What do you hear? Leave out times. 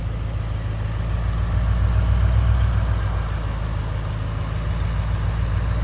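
Pickup truck with a front-mounted snowplow working, its engine a steady low rumble that rises and falls as it pushes snow.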